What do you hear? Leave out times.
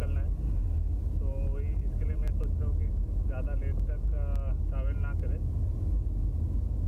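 Steady low rumble of a car on the move, heard from inside the cabin, with a man's voice talking in stretches over it.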